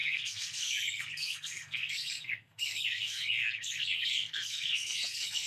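A colony of budgerigars chattering and squawking continuously, dipping briefly a little before the middle, over a steady low hum.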